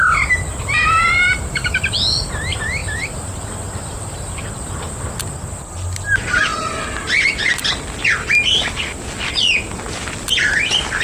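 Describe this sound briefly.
Small birds chirping in scattered spells.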